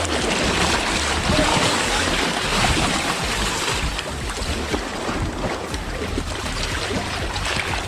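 Steady wash of water with wind, the wind rumbling low on the microphone.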